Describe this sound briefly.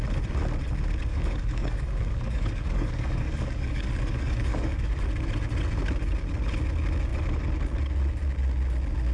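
Radio-controlled car driving fast over asphalt, heard through the camera mounted on it: a steady low rumble of running gear and road vibration.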